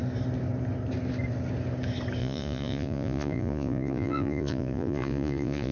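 Steady low drone of a boat engine running, with faint ticking from a spinning reel being cranked as a fish is reeled in, more in the second half.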